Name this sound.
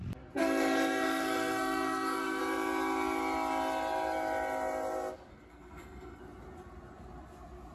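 train horn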